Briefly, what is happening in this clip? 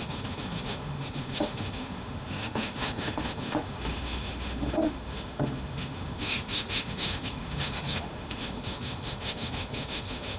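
Hand-held abrasive rubbed over the primed die-cast metal of a model truck, flatting the undercoat.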